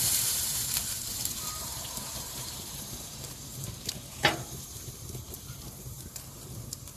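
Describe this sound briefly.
Orange marmalade and pineapple glaze poured over a duck roasting above a wood fire, sizzling as it runs off onto the hot pan and fire below.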